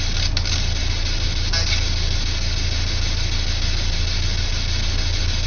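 Steady radio static hiss from a P-SB7 ghost box scanning, with a low electrical hum beneath and a couple of faint brief blips in the first two seconds.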